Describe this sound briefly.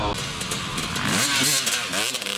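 2018 Husqvarna TC250's single-cylinder two-stroke engine revving hard and dropping off again and again as the motocross bike is ridden, its pitch climbing through each gear and falling at each shift or roll-off.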